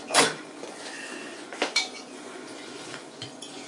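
Hard clicks and clatter from handling an electric wine opener's base and its parts at a wine bottle. There is one loud click about half a second in and two more just before the two-second mark, with faint squeaks between them. No motor is running.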